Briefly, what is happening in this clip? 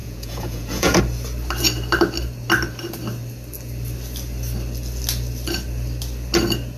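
Metal cookware clattering on a gas stove: a small saucepan handled and set down on the burner, giving several sharp knocks.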